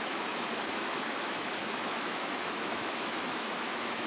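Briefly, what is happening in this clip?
River water rushing steadily over rocks in a shallow riffle.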